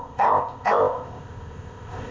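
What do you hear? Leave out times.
A dog barking: a quick run of about eight sharp barks.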